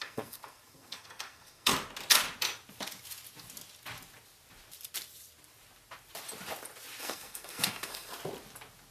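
Wooden front door of a house shutting, with two sharp knocks about two seconds in as it closes and latches, followed by scattered soft knocks and footsteps across the room.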